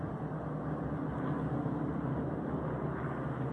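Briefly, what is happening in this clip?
A formation of vintage propeller aircraft passing overhead.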